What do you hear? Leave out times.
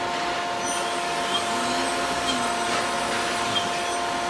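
Steady hum of running machine-shop equipment, made up of several steady tones.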